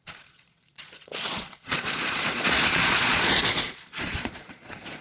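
Tissue paper crinkling and rustling as it is folded back from a pair of trainers in a shoebox. It starts about a second in and is loudest in the middle.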